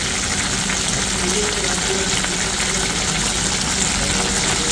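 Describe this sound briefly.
Wooden spatula stirring coconut milk and aromatics in a hot wok, the liquid sizzling steadily over a constant low hum.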